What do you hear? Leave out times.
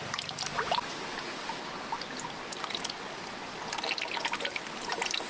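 Water trickling and pouring.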